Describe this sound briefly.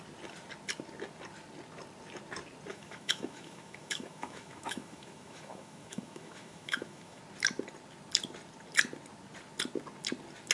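A person biting into and chewing a grilled sausage held in the hand.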